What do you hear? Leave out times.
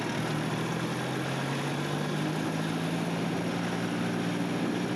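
Sonalika 50 hp 4WD tractor's diesel engine running steadily on the road while hauling a loaded trolley.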